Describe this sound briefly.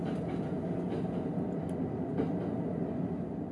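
Running noise of a JR East E231 series train heard from inside a passenger car: a steady rail rumble with scattered clicks.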